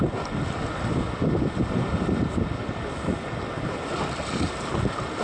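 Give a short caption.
Wind buffeting the camcorder microphone on an open boat, in gusts that rise and fall, over the wash of choppy sea water.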